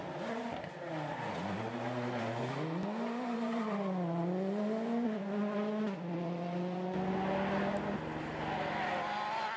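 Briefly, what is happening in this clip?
World Rally Car's 1.6-litre turbocharged four-cylinder engine at full stage pace. Its pitch swings up and down as it brakes and accelerates.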